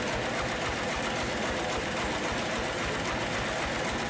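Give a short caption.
Sawmill band-saw machinery running steadily: a loud, unbroken mechanical din with a fast low rattle.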